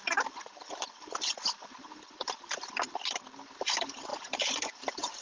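Cardboard box flaps and styrofoam packing being handled while a monitor box is opened: irregular scrapes, rustles and knocks, with a couple of brief squeaks near the start and near the end.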